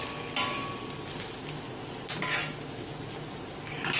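A spoon stirring sautéed vegetables into beaten egg in a bowl: a soft, wet stirring hiss with three sharp clinks of the spoon against the bowl, about half a second in, a little after two seconds, and near the end.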